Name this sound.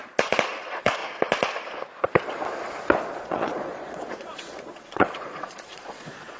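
shotgun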